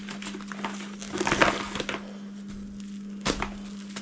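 Plastic cling wrap crinkling as a sheet is pulled from the roll and pressed around a ball of pie dough. It comes in irregular crackles, thickest a little over a second in, with one sharp crackle about three and a half seconds in.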